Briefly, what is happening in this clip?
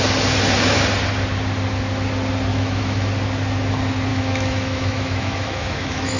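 Car repair workshop ambience: a steady mechanical hum from running shop machinery.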